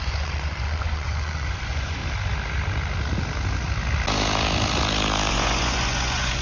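Single-engine propeller plane (Piper PA-28) running on the runway, a low steady drone. About three and a half seconds in it cuts to a Cessna 172 taxiing close by, its propeller engine running at low power with a steady, even buzz.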